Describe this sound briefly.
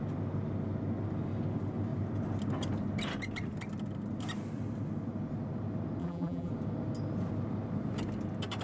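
Inside an airport apron bus driving across the tarmac.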